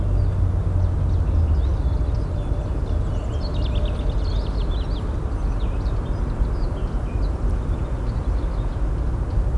Sunday afternoon, ideling in the sun, on a pile of wood, at the nothern most edge of the city, listening to the ambience
(Sony PCM D50, DPA4060)